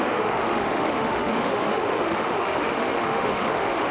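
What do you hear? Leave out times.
London Underground train running, heard from inside the carriage: a steady rumble and rattle of wheels on track, with light clacks.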